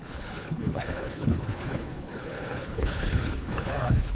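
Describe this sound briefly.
Outboard boat motors running steadily at low speed, with wind on the microphone and a few light knocks on the deck.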